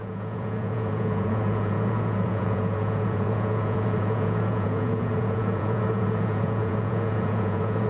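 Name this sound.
machinery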